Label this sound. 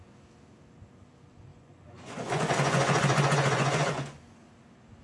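sewing machine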